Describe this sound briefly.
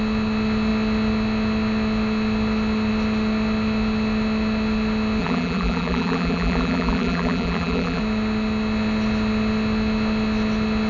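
HobbyZone Champ RC plane's electric motor and propeller, heard from a camera riding on the plane: a steady buzzing whine at a constant pitch through level flight.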